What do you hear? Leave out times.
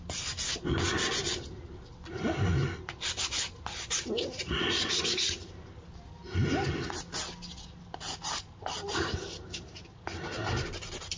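Hand nail file rasping over a hardened poly gel nail tip in quick runs of short back-and-forth strokes, with brief pauses between runs.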